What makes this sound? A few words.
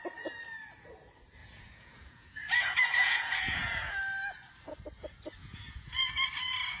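rooster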